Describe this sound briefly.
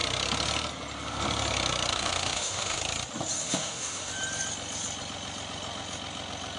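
Ghazi diesel tractor engine running under heavy load while hauling a trolley piled with sugarcane.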